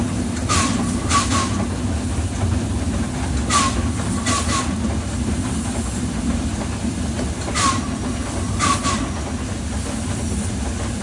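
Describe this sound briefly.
Steam locomotive running along the track: a steady low rumble.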